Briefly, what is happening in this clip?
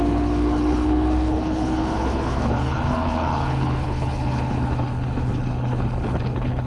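Bass boat outboard motor at wide-open throttle.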